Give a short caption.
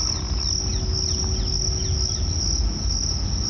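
Crickets or similar insects trilling steadily in a high, pulsing band.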